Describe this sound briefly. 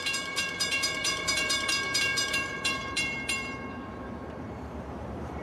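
A train approaching with a steady rumble.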